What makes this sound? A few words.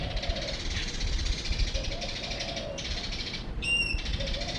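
dove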